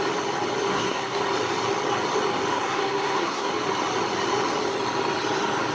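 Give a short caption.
Handheld butane torch burning with a steady hissing roar as its flame heats a metal crucible to melt silver.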